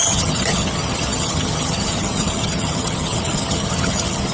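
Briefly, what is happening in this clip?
Tomato and onion sauce sizzling in a hot non-stick frying pan as a spatula stirs it.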